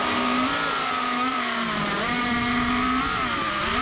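Diatone Roma L5 FPV quadcopter's motors and propellers whining, the pitch rising and falling with the throttle as it flies.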